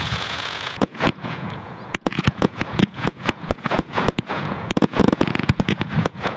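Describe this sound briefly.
Fireworks display: aerial shells bursting in a dense barrage of sharp bangs and crackling, many reports in quick succession, with a couple of brief lulls.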